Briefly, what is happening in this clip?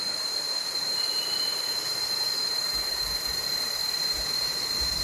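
Rainforest insect chorus.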